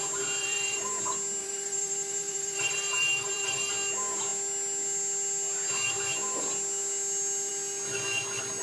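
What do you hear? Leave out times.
Mini CNC engraving machine cutting a brass seal: the spindle runs with a steady hum while the axis motors whine in rising and falling glides, and the bit gives scattered light ticks on the metal.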